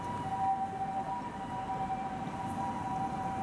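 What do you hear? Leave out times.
Two-tone ambulance siren (Japanese "pee-po" type) sounding steadily over street traffic noise.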